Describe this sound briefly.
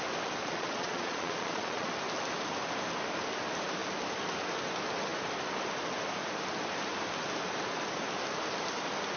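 Rain falling steadily: an even, unbroken hiss of drops, with no thunder and no single sound standing out.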